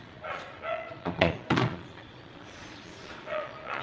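A dog barking a few times, with two loud barks in quick succession about one and a half seconds in.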